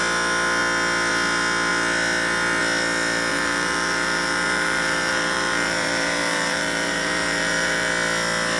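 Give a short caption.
Chicago Electric wet tile saw running.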